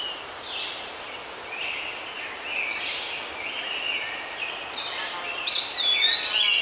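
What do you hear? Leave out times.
Birds chirping and calling, a string of short notes, some sliding down in pitch, over a faint outdoor hiss.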